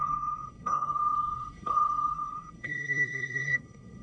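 Audi A4 instrument-cluster warning chime: three single-pitch dings about a second apart, each fading away, then one higher, steady beep of just under a second, the car still flagging faults just after its ECU was flashed. The engine idles as a low steady hum underneath.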